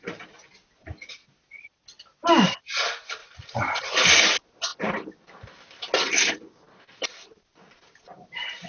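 A person breathing hard close to the microphone: irregular gasping breaths in and out, with a short voiced gasp about two seconds in.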